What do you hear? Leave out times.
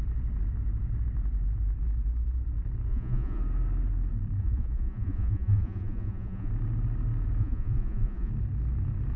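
Motorcycle riding on an open road: a steady low engine drone under a dense, deep rumble of wind and road noise.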